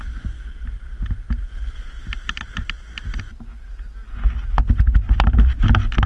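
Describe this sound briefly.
Snowboard riding through deep powder, heard through a GoPro on a handheld pole.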